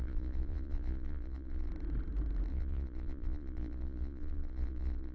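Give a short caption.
Riding noise from a 1000-watt e-bike on a tarmac road: wind buffeting the microphone in a loud, continuous rumble, with a steady hum and tyre noise underneath.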